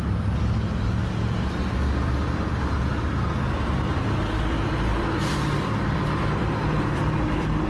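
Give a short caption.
A vehicle engine idling steadily close by.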